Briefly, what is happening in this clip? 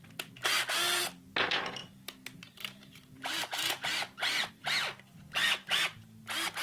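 Orange cordless drill run in short bursts of the trigger, its chuck spinning as the countersink bit is swapped out for another bit.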